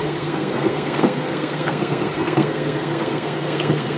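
Steady low motor hum over an even hiss of rain, with a few faint taps.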